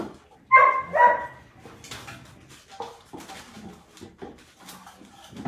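A dog barking: a loud, high-pitched yelp about half a second in, followed by quieter scattered sounds.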